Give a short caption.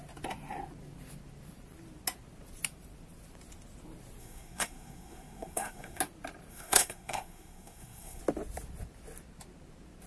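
Plastic blister packaging and a flexible neck-mount phone holder being handled.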